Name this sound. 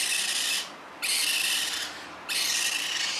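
raccoon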